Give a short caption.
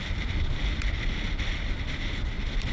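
Wind buffeting a helmet-mounted camera and mountain-bike tyres rumbling over a dirt track at speed, with scattered sharp clicks of stones and bumps.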